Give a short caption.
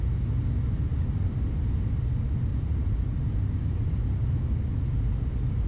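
Shinkansen running at speed, heard inside the passenger car: a steady, low rumble of running noise that does not change.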